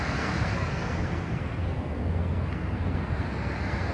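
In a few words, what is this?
ocean waves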